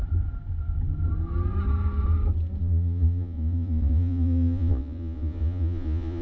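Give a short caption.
Infiniti G35 coupe's 3.5-litre V6 engine, heard from inside the cabin under hard driving on an autocross course. The engine note climbs in pitch several times, each climb breaking off into a sudden drop, over a steady low road rumble.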